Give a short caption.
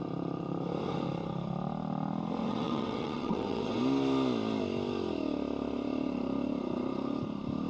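Husqvarna dirt bike engine running under a rider, its pitch rising and falling as the throttle opens and closes, with a few sharp knocks.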